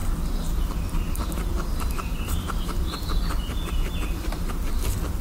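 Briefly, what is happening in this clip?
Guinea pig chewing corn leaves: faint, irregular crisp clicks and crunches over a low steady hum.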